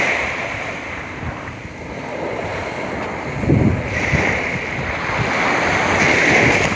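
Small waves washing up onto a sandy beach, the hiss swelling three times as each wave runs up the shore, with wind rumbling on the microphone.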